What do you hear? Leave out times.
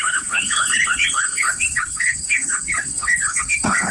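Nestling birds begging at the nest while an adult greater coucal feeds them.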